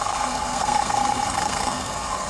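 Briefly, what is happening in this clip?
Electric bench grinder motor with a grinding wheel running steadily with no load, a whine over a low hum.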